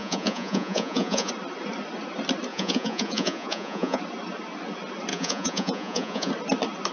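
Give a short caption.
Typing on a computer keyboard.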